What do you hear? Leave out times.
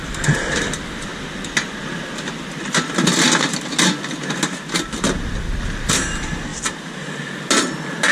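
Uniflame metal smoker being handled and set up: an irregular run of light metal clicks, clanks and rattles.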